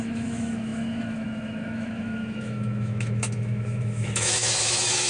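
Tractor engine running steadily, heard inside the cab; about two and a half seconds in come a few sharp clicks from a console switch, and about a second later a loud, steady rushing noise sets in as the power take-off is switched on to drive the slurry tanker.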